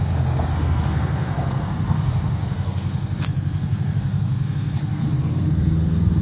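A steady low motor rumble, with one sharp click about halfway through.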